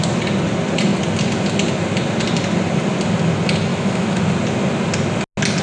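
Cumin and mustard seeds sizzling in hot mustard oil in a kadai, with scattered light crackles as the seeds begin to splutter, over a steady low hum. The sound cuts out for an instant near the end.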